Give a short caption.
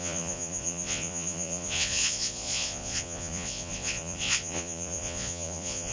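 Crickets chirping in a steady, rapid high-pitched pulse, with scattered short clicks and taps.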